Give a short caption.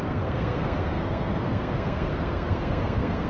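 Steady rush of river water flowing fast.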